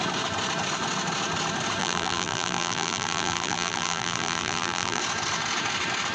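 Freshly rebuilt Yamaha Soul GT scooter's single-cylinder four-stroke engine running steadily at idle with a light rattle. It has new cylinder block and piston rings and is being run to check that the oil pump is circulating oil up through the engine.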